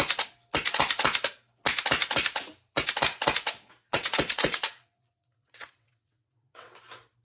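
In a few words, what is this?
Nerf blaster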